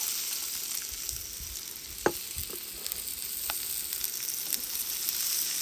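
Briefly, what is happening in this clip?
Diced potatoes sizzling as they fry in hot oil in a small pan on a gas-canister camping stove, a steady hiss.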